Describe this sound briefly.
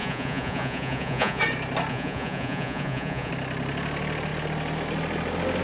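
TYM compact tractor's diesel engine running steadily while the front loader is worked, its pitch shifting up and down a few times. A few sharp knocks stand out over it.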